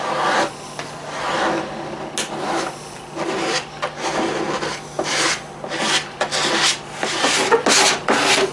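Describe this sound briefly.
Plastic scraper rubbing in repeated strokes over the paper transfer sheet of a wet-applied decal on fiberglass siding, working the decal down and pressing out water and bubbles.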